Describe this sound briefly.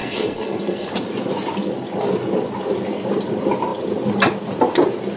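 Cat playing with a toy mouse on a wooden floor: light taps and clicks of paws, claws and toy on the boards over a faint steady hiss.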